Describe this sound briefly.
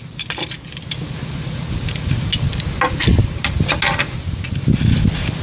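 Utility knife blade cutting and scraping green bamboo: a quick, uneven run of small scraping clicks and snaps.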